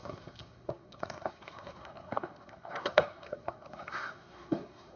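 Funko Pop cardboard box and its plastic insert being handled as the figure is worked out: irregular rustling, crinkling and small knocks, with one sharper knock about three seconds in.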